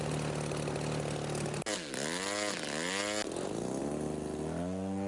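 Engine of a large radio-controlled aerobatic airplane running at a steady pitch, then revved down and up in quick swings about one and a half seconds in, then climbing to a higher, steady throttle. The changes come as abrupt jumps.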